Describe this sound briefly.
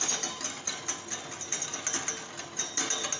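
Wire whisk beating fast against a stainless steel bowl, a continuous metallic rattle of quick clicks, as olive oil is whisked into balsamic vinegar to emulsify a vinaigrette.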